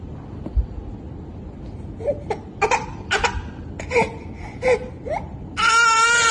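Baby crying: after about two seconds, short catching sobs and whimpers, then one loud, drawn-out wail near the end.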